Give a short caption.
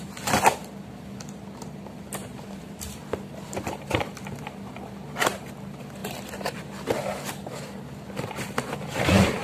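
A toy gun's cardboard box and packaging being handled and opened: scattered short rustles, crinkles and tearing.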